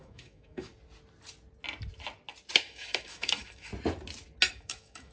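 Scattered light knocks and clinks of kitchen handling: cut onion pieces picked off a plate and the lid taken off a stainless-steel mixer-grinder jar. The knocks come thicker from about one and a half seconds in, the sharpest about two and a half seconds in.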